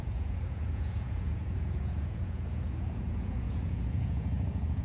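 Wind buffeting the phone's microphone, a steady choppy low rumble.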